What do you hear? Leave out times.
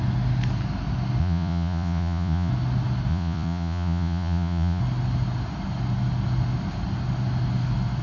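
Cabin noise inside a Boeing 777-300ER moving slowly on the ground: a steady low hum and rumble.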